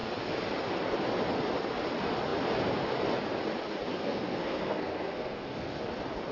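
Ocean waves: a steady rushing wash of surf that swells and eases gently.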